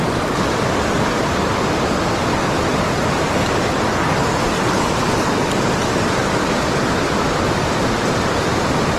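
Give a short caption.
Shallow river rapids rushing over rock ledges close by: a steady, unbroken sound of white water.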